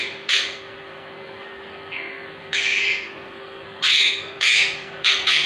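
Young white-rumped shamas giving short, harsh squawks, about seven of them, some in quick pairs, while a chick is held in the hand for leg-ringing. Faint short high chirps sound between the squawks.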